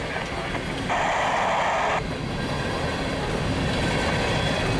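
Empty coal gondola cars rolling past slowly, their wheels running steadily over the rails. About a second in, a separate burst of hiss starts and stops abruptly and lasts about a second.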